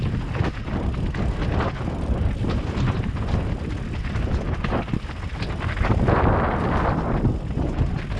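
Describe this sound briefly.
Mountain bike riding over a rocky trail: tyres rolling on stone and gravel, with frequent knocks and rattles as the bike crosses rocks, under a steady rush of wind on the microphone.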